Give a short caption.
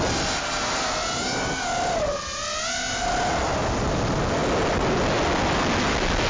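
FPV racing quadcopter's brushless motors (Cobra 2204 2300 kV spinning DAL 4x4.5 three-blade bullnose props) in flight, heard from the onboard camera: a whine of several tones that rises and falls in pitch with the throttle over a steady rush of prop wash and wind.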